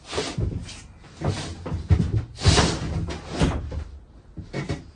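Irregular wooden knocks, bumps and scraping as an MDF ceiling panel is pushed up against the curved roof battens and shifted into place by hand, the loudest knocks about halfway through.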